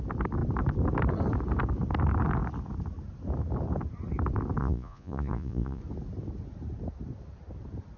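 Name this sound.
vacuum powerhead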